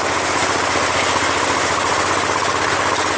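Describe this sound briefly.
Toyota Tundra pickup's engine running low and steady as it wades through floodwater, under a constant rush and splash of water around its tyres and trailer wheels.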